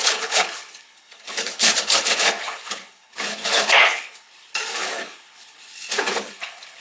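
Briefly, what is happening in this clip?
Kitchen knife cutting the rind off a whole pineapple on a wooden cutting board.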